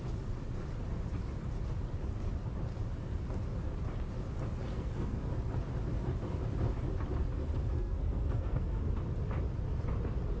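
Steady low rumble of an MRT train station, with scattered faint clicks over it.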